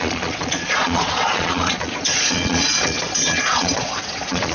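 A metal spatula stirring a thick broccoli and potato curry in a metal kadai: repeated wet squelching strokes with scrapes and light knocks of the spatula against the pan.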